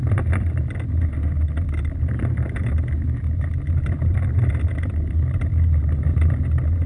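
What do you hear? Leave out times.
Steady low rumble aboard a small motorboat, mixed with wind and water noise, with a few brief knocks.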